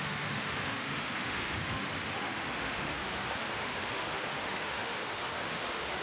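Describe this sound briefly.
Steady rushing hiss of tyres driving through standing floodwater on a street, with a low engine hum underneath.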